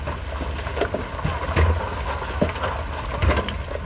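Heavy earthmoving machine's diesel engine running with a steady low rumble, broken by four sharp knocks, the loudest about two seconds in, as of rock or steel striking.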